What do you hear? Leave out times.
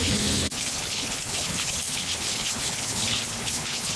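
Rain falling on ceramic floor tiles: a dense, even hiss of drops splashing that starts abruptly.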